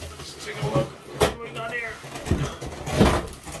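Long cardboard guitar box scraping and rubbing as it is slid and lifted out of an outer shipping carton, with a squeak of cardboard on cardboard about two seconds in. There is a sharp knock about one and a half seconds in and a heavy thump near the end as the box comes free.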